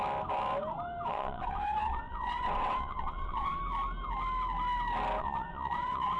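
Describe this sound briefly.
Fire engine sirens from the responding truck.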